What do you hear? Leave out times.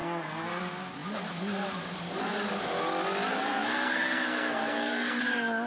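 Ford Sierra RS500 Cosworth rally car's turbocharged four-cylinder engine revving hard, its pitch rising and falling again and again through gear changes, with tyres squealing as the car slides through corners.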